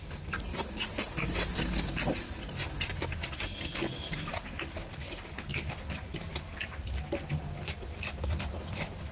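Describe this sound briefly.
A person chewing a mouthful of rice and curry eaten by hand, with scattered small clicks and a few crunches over a low steady hum.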